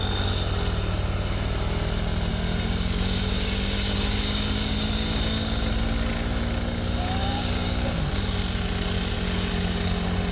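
Steady engine drone that dips briefly in pitch about eight seconds in, then carries on.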